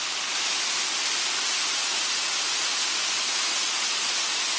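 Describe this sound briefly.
Waterfall pouring over a rock ledge into a pool: a steady, loud rushing of water with no change in level.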